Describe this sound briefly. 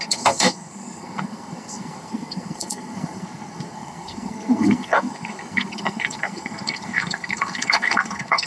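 Oil in a frying pan on a portable gas stove heating up and starting to sizzle and crackle.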